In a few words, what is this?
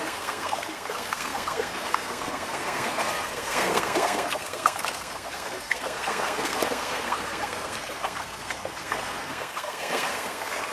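waves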